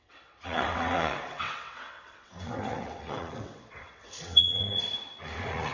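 Adult Siberian husky growling in rough play while wrestling a puppy, in three long bouts. There is a short, high, thin squeal about two-thirds of the way through.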